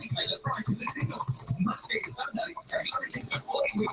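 Typing on a computer keyboard: a quick, irregular run of key clicks, with indistinct voices in the background.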